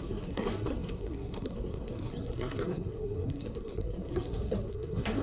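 A long steel ladle stirring tinda (apple gourd) curry in a steel pot, with a handful of short clinks of ladle on pot over the steady sound of the simmering curry.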